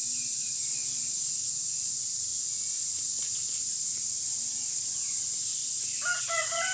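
Insects shrilling steadily in a high, unbroken drone, with faint bird chirps. A brief high-pitched call comes in near the end.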